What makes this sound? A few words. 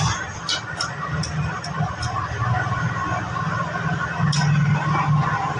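mobile phone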